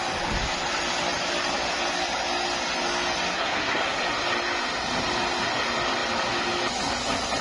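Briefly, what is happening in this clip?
Abrasive wheel on a long motor-driven spindle running steadily while the edge of a steel tray is held against it: a continuous whirring hiss with a steady whine.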